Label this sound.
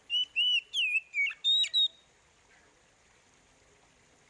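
songbird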